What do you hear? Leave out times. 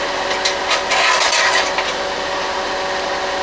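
Slide projector running with a steady fan hum.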